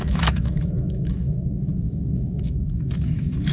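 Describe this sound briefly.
A steady low rumble with scattered small sharp clicks and taps at irregular moments, from hands working plastic trim clips and handling tools.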